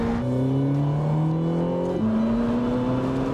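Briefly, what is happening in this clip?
Ferrari sports car engine accelerating hard.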